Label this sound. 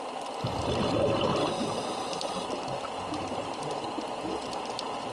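scuba bubbles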